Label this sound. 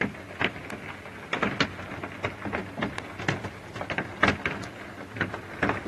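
tapping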